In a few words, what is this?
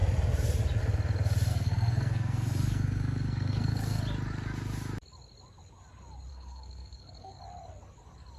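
rooster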